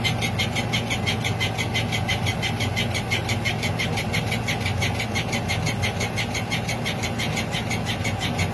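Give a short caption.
Small toy motor running with a steady hum and rapid, evenly spaced clicking, as from a battery-powered flopping toy fish.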